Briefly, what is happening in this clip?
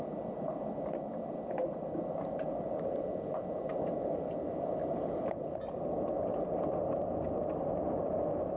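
Hurricane wind blowing steadily outside, heard from inside a house.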